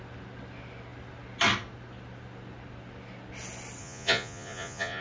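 A single sharp knock about one and a half seconds in, the loudest sound, followed a couple of seconds later by a soft rustle and a few lighter clicks.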